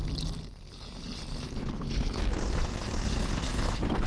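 Water sprinkling from a plastic watering can's rose onto the soil of potted citrus trees, a steady soft splashing hiss that dips briefly about a second in and runs stronger from about two seconds in.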